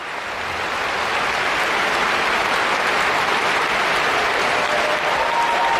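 Audience applauding steadily in a concert hall, fading in at the start. A few held tones sound above the clapping near the end.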